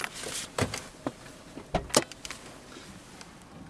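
Clicks and knocks of a camera being handled and moved about inside a parked car, over a faint steady background; the loudest knock comes about a second in and two more close together around two seconds in.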